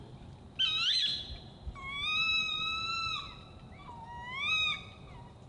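Four high calls from an unidentified animal at night, which the campers take for a bird: a short wavering call, then a long level one, then two shorter calls that rise at the end.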